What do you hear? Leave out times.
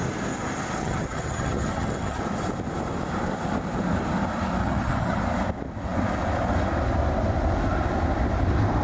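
Airbus A320-232 jetliner's twin IAE V2500 turbofans at takeoff thrust during the takeoff roll, the aircraft rolling past at speed and away down the runway until it rotates.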